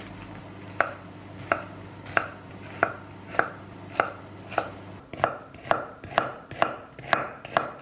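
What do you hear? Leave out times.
Chef's knife slicing green bell pepper and onion on a wooden cutting board.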